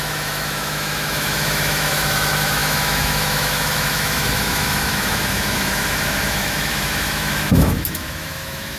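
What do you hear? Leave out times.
Japanese mini dump truck's small gasoline engine running steadily.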